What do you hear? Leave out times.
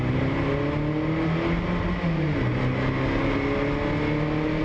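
Porsche 924 race car's four-cylinder engine heard from inside the cockpit, accelerating hard and shifting up through the gears.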